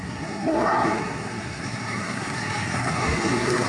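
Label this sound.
train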